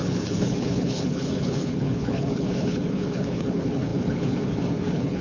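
Car cabin noise while driving through snow: a steady engine drone with road and tyre noise.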